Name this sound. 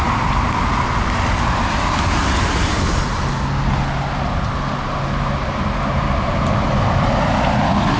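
traffic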